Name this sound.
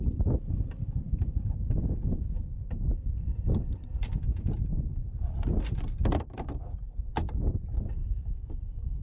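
wind noise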